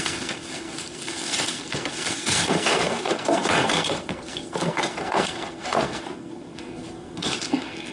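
Cardboard box and plastic-wrapped parts being handled and unpacked: irregular rustling, clicks and light knocks, the loudest a little past three seconds in.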